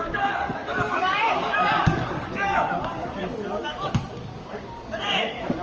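Voices calling out across a football pitch during play, with two sharp thuds of a football being kicked, about one and a half and three and a half seconds in.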